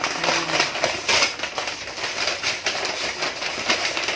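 Packing paper rustling and crinkling as sheets are lifted out of a cardboard box, a continuous run of irregular crackles. A brief hum of a man's voice about half a second in.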